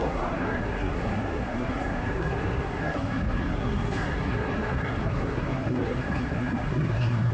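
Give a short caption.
A light rail tram running along a city street.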